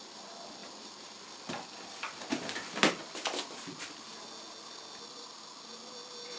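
A quick run of soft knocks and rustles about one and a half to three and a half seconds in, over steady background hiss.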